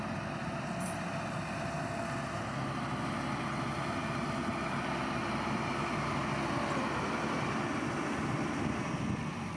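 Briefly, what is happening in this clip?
Crawler-tracked rice combine harvester running steadily while cutting and threshing rice, its engine note steady under a dense mechanical clatter.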